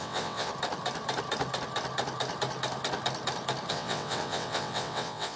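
Brother sewing machine fitted with a walking foot, stitching a towel hem at a steady speed: a constant motor hum under rapid, even needle strokes at about seven a second.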